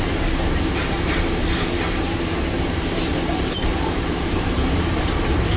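Cabin sound of a MAN Lion's City articulated bus with a biogas engine, driving slowly: a steady low engine hum mixed with road noise.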